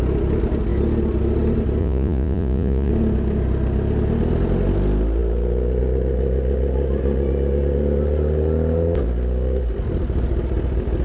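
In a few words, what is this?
motorcycle engine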